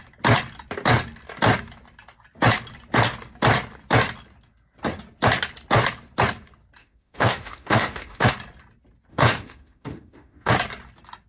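Glass cane being chopped into murrini slices in a flywheel cane-chopping machine: a sharp snap as each slice breaks off, about two a second, some twenty in all.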